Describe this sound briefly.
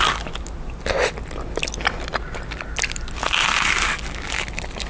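Close-miked eating: biting and chewing a toasted grilled cheese sandwich dipped in tomato soup, with crisp crunches of the toasted crust and moist mouth sounds.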